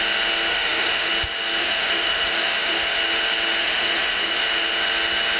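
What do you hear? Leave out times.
Wine pump running steadily during a pumping-over of fermenting red wine.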